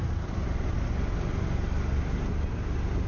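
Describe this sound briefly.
Wind buffeting the phone's microphone from a moving vehicle, over a steady road and traffic rumble. The noise is loud and dense throughout, heaviest in the low range.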